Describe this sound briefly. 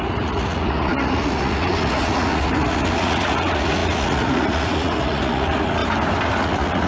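Diesel engine of a tracked demolition excavator running steadily.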